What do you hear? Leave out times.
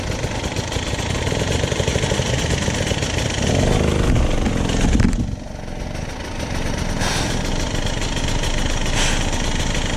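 Enduro dirt bike engines running on a rocky trail, the revs rising and falling as the throttle opens and closes.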